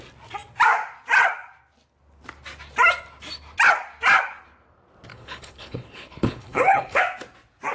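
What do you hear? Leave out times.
A border collie barking in short, high-pitched barks, some single and some in quick runs of two or three.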